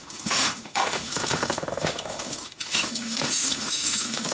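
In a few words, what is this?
cutlery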